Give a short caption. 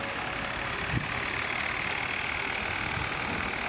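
Six-wheeled electric RC car running along asphalt, its motor whirring steadily and its tyres rolling as it tows a loaded baby stroller by a rod.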